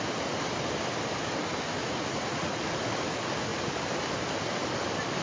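Small waterfall on a mountain creek, water pouring over a ledge into a pool: a steady rush of white water.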